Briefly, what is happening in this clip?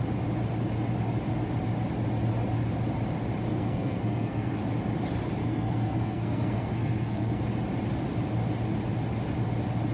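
Steady cabin drone inside a Boeing 777-300ER on the ground with its GE90 engines running at low power: an unchanging low hum over an even rushing hiss.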